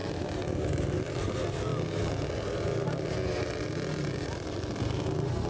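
Dirt bike engines running steadily, their pitch wavering slightly up and down with the throttle.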